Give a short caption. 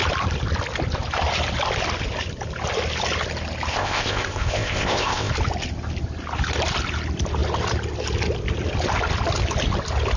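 Shallow muddy water splashing and sloshing in irregular bursts as hands plunge in and grab at fish, over a steady low rumble of wind on the microphone.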